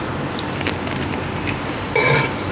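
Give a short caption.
Steel ladle scooping thick jackfruit curry out of an aluminium pressure cooker: light scrapes, clicks and wet sounds.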